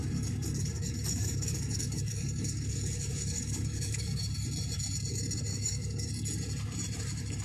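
Inboard engine of a wooden motor bangka running steadily under way: a constant low drone with a steady hiss above it.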